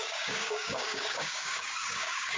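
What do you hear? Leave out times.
Sweet potato chips tossed in sticky honey syrup in a hot frying pan with a silicone spatula, making quick repeated scraping and stirring strokes.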